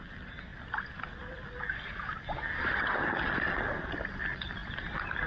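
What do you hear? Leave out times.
Water splashing and sloshing in irregular bursts as a fishing net is pulled and handled in creek water, with small knocks mixed in.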